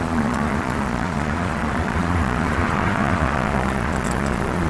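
A steady low rumble with a faint even hum running through it.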